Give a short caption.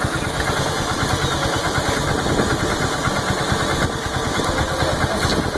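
A vehicle engine idling steadily.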